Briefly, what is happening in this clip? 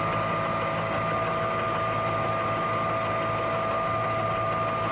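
Milling machine spindle driving a face mill through a shallow cut across a cast iron straight edge's prism face. It is a steady machine whine with a fast, even ticking over it.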